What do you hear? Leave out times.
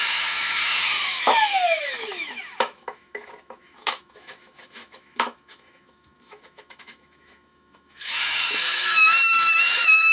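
Compact electric router running with a high whine.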